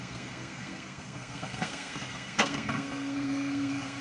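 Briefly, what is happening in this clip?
Kobelco hydraulic excavator's diesel engine running steadily as it swings and digs.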